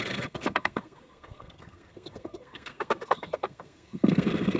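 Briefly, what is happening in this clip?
Hand saw cutting through a wooden shuttering plank in two spells of steady sawing, with a few sharp knocks and taps of wood in the pause between them.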